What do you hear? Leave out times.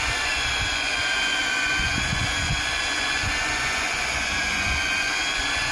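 Electric rotary polisher running with a foam pad pressed on a plastic headlight lens, polishing out the haze. Its steady motor whine wavers slightly in pitch under the changing pressure.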